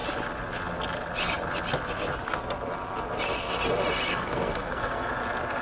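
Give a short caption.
Redcat Ascent RC rock crawler with a Hobbywing 1800kv brushless motor crawling slowly over rocks and logs: a steady motor and drivetrain whine, with tyres scraping on rock and a few sharp knocks as it climbs.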